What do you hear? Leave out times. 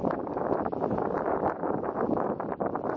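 Wind buffeting the microphone: a loud, rough rumble that gusts up and down.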